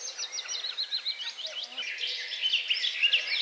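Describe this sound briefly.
Morning chorus of several songbirds singing at once, with quick repeated notes and rising and falling whistles overlapping.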